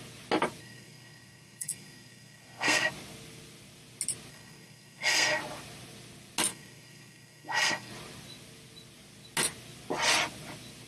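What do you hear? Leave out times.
Computer mouse clicks, sharp and irregular, a few much louder than the rest, with short soft hissing sounds between them.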